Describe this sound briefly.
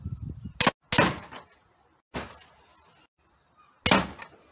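Pistol crossbow bolts fired into an LCD television.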